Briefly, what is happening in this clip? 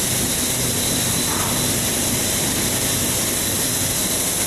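Steady hiss with a low hum underneath from a silicone cable production line running: the extruder and the curing chambers with their air extraction.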